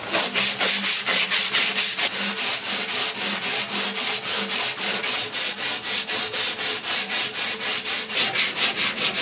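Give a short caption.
A strip of sandpaper pulled quickly back and forth around a steel vice handle, shoe-shine style, scratching off old paint and rust in a rapid, even rhythm of strokes.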